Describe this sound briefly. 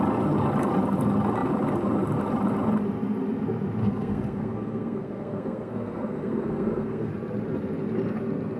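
Single-cup pod coffee maker brewing: its pump running as hot coffee pours into a ceramic mug.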